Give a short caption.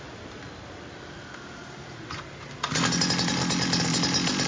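Robin NB50 brush-cutter two-stroke engine running on test after repair while its carburettor is adjusted.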